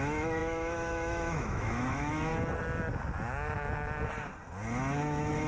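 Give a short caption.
Go-kart's small engine revving up and down over and over.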